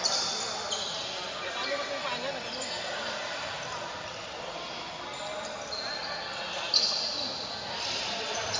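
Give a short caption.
A basketball bouncing repeatedly on a hardwood gym floor, with a steady murmur of players' and spectators' voices echoing in a large hall.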